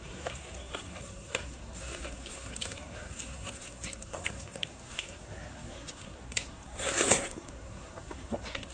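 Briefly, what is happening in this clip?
Close-miked eating sounds: wet chewing and mouth clicks while fingers squish and mix rice with chicken curry gravy in a steel plate.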